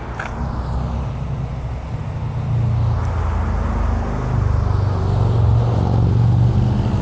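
A motor vehicle engine running close by, a low rumble that grows louder from about two and a half seconds in.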